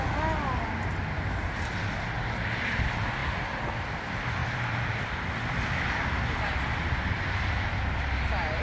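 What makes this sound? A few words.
traffic noise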